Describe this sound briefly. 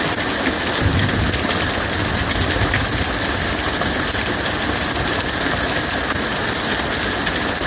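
Steady rain falling and pattering on surfaces during a thunderstorm.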